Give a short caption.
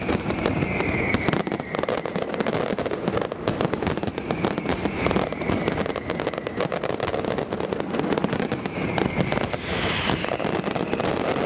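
Dense, continuous barrage of aerial firework shells bursting and crackling, with a few short falling whistles over the top.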